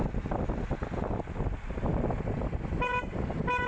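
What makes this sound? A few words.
vehicle horn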